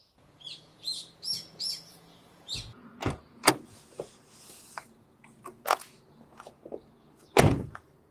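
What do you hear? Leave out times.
Birds chirping in quick high runs of notes, with scattered sharp knocks and thumps.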